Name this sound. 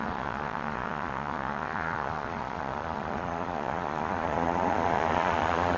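vehicle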